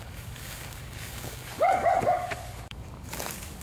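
A small dog gives a short, high whining yelp about two seconds in, then a couple of soft scuffs follow.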